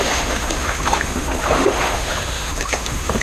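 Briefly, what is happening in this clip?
Kayak paddle strokes: the blades dip and swish through calm water, with splashes and drips at uneven intervals.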